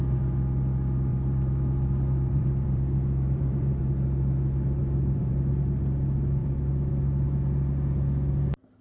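Cabin noise of a VAZ 2111 at highway speed: a steady, loud drone of engine and road noise with a strong low hum. It stops abruptly near the end.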